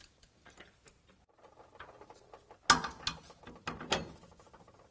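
Floor jack raising the rear axle with faint mechanical clicking, then two sharp metal knocks about three and four seconds in as the air bag's upper bracket and carriage bolts are guided up against the frame.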